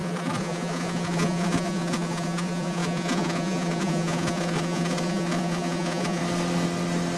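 Outboard motor of a small aluminium boat running under way at a steady speed, one constant pitch with no change in throttle, with water rushing past the hull.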